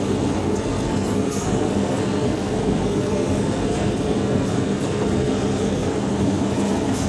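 Steady machinery din of a garment-factory workroom: a constant even rumble with a low hum running through it.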